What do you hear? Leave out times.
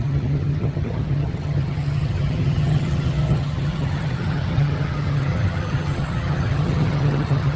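Wind buffeting the microphone, an uneven low rumble that swells and drops, over a steady outdoor hiss.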